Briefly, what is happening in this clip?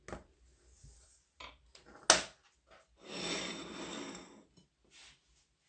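Small handling clicks and taps of a hand tool working a short metal-toothed zipper on a cutting mat.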